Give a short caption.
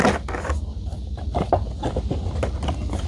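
Funko Pop's cardboard box and clear plastic insert being handled.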